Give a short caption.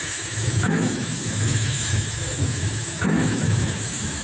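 Bread dough sheeting and forming line running steadily, with a high whine over a low pulsing drive.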